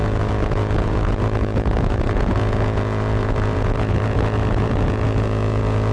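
Honda Grom's 125 cc single-cylinder four-stroke engine running loud and steady while the bike is ridden, holding an even engine speed.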